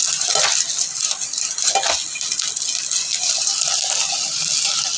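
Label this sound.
frying egg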